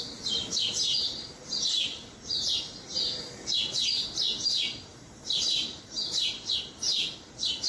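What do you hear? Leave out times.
Sparrows chirping: short, high chirps in quick clusters, with a few brief lulls.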